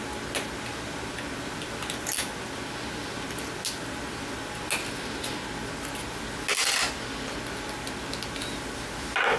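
Small metal parts of a BMX freecoaster hub driver clicking and clinking as they are handled and set down on a table: scattered single clicks, the loudest a short cluster about six and a half seconds in and another about two and a half seconds later.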